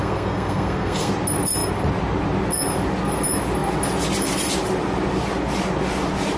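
Soft cloth rustling with a few light, high clinks between about one and a half and four and a half seconds in, over a steady low room noise.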